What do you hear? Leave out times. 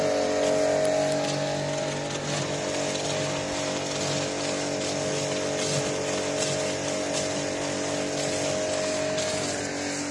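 Kärcher K5 Compact electric pressure washer running steadily, its pump hum carrying a few steady tones under the hiss of water jets blasting the driveway through a rotary surface-cleaner attachment.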